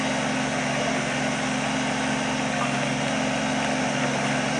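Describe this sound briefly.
Kubota compact tractor's diesel engine running steadily at a constant speed while it drives the backhoe's hydraulics: an even hum with a noisy clatter over it.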